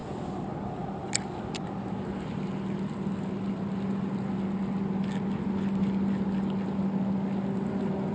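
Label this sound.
engine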